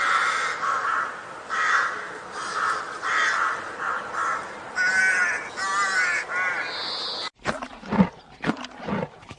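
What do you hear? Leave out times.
A colony of corvids calling from their nests: a dense run of short, harsh, repeated caws that overlap one another.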